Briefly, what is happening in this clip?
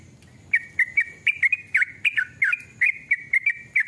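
Yellow-vented bulbul (trucukan) singing in repeated bursts of quick, bubbling, chattering notes.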